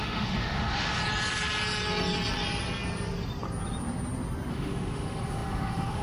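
Omphobby M4 electric RC helicopter in flight: a steady whine from its brushless motor and spinning rotor, over a low rumble.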